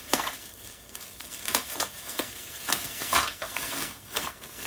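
Wrapping and packaging being rustled and crinkled by hand while items are unpacked, in a string of short, irregular crackles.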